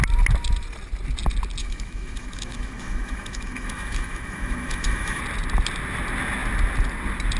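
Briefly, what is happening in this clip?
Mountain bike descending a rocky, dusty dirt trail: tyres crunching over loose stones and the bike rattling and knocking over bumps, over a steady low rumble.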